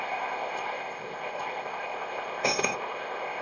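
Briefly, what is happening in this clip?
Kenwood TM-V71 mobile radio's speaker hissing steadily with the squelch open on the SO-50 satellite downlink, no station coming through.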